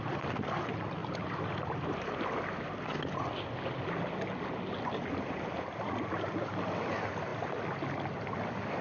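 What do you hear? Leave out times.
Small sea waves lapping and splashing against shoreline rocks, with light wind on the microphone and a few faint clicks.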